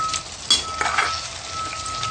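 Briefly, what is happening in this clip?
Potato-and-onion curry simmering and sizzling in an aluminium kadhai.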